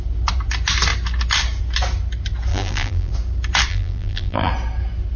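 Small metal items being handled and packed into a metal mints tin: scattered light clicks and taps, a few sharper ones among them.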